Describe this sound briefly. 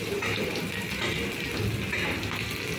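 Flour-coated chicken pieces sizzling as they shallow-fry in oil in a grill pan, with scattered pops and crackles as more pieces are laid in.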